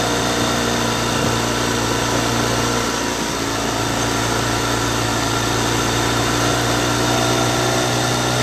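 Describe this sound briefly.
Outboard motor of a small boat running steadily at cruising speed: a continuous engine drone with an even whine above it.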